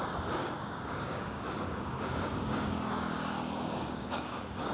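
Motorcycle on the move, heard from the rider's seat: wind rushing over the microphone with the engine running underneath, a faint steady engine tone showing through in the middle.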